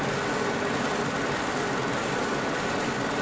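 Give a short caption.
Metal lathe running steadily while its cutting tool takes a facing cut across a solid PVC wheel blank. The machine's drive gives a continuous drone with a few held tones under the noise of the cut.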